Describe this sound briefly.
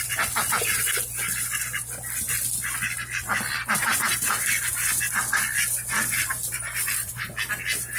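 A flock of domestic ducks quacking and honking over one another in rapid, overlapping calls.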